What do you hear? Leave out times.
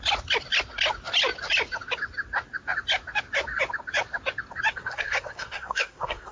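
Chukar partridges calling: long runs of rapid, repeated clucking notes.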